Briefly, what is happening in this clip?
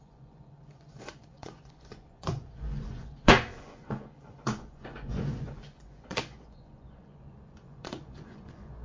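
Trading cards being handled and sorted by hand: scattered light clicks, taps and rustles.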